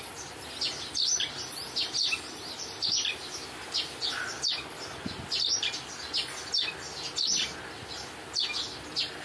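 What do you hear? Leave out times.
A small bird chirping over and over.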